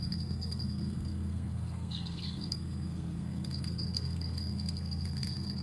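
Riverbank bush ambience: an insect trilling steadily at a high pitch, breaking off for about a second and a half near the middle, with a couple of short bird chirps during the gap and a low steady rumble underneath.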